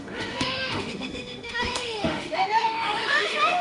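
Overlapping high-pitched shouting and yelling from wrestlers and fans at a women's pro wrestling match, with a single sharp smack about two seconds in.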